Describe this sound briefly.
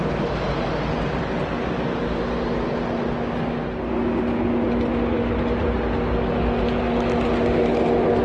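O-scale three-rail model locomotive running on track: wheels rolling on the rails along with the onboard sound system's diesel engine sound, a steady mechanical hum and rumble.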